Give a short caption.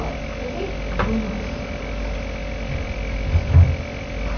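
Steady background hum with scattered light knocks and clicks, about a dozen over the stretch.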